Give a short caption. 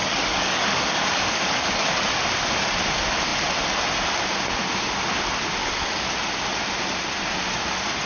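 Hail pounding a back patio.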